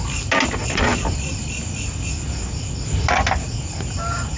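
Crickets chirping steadily in the background, with a few light metallic clicks from spark plugs being handled, the sharpest about half a second in and again about three seconds in.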